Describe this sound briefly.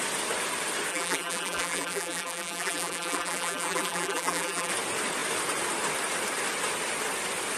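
Heavy tropical downpour: a dense, steady hiss of rain pouring down.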